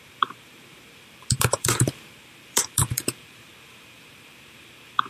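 Computer keyboard keys typed in two quick bursts of several keystrokes, with a faint single click shortly before and another near the end.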